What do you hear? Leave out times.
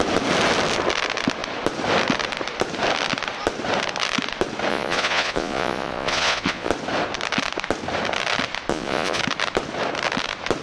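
Aerial fireworks going off in rapid succession.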